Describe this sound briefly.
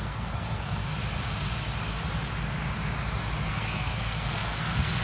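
An electric RC model airplane's E-flite 40-size motor and 13x10 propeller whirring faintly at low throttle on landing approach, a high whine that rises and falls in pitch as the plane passes. A steady low rumble lies under it.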